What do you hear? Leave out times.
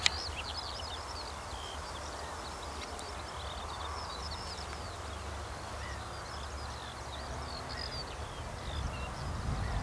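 Wild birds chirping and twittering in many quick, high, overlapping phrases, over a steady low rumble.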